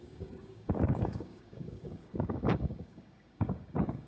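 Gusting south wind buffeting the microphone aboard a boat on choppy water, in irregular loud blasts from about a second in, over a rushing noise of the boat and water.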